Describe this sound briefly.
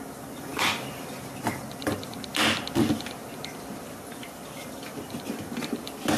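Plastic retaining clips of an HP 15-ay laptop's case snapping free as a guitar pick pries it open: about fifteen sharp clicks at irregular intervals.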